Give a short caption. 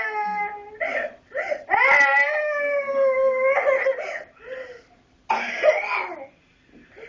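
A three-year-old girl crying in a tantrum: long, drawn-out wails that slide down in pitch, broken by ragged sobbing breaths.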